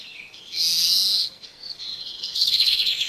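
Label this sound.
birds and frogs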